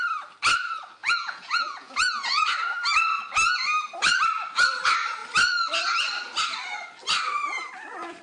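A litter of young Labrador retriever puppies, two to three weeks old, yelping and squealing in a continuous string of short, high-pitched cries, about two or three a second, each rising then falling in pitch. These are the first attempts at barking of puppies just learning to use their voices.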